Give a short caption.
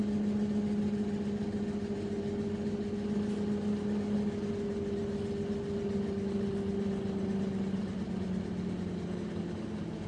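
Scania DC9-16-230 five-cylinder diesel engine of a Scania K230UB bus, with its ZF 6HP504C automatic gearbox in Drive, heard on board while under way.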